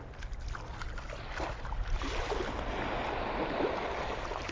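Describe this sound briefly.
Gulf of Mexico surf.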